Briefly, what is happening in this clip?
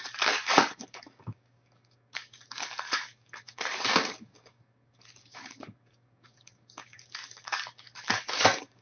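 Plastic trading-card pack wrappers being torn and peeled open by hand.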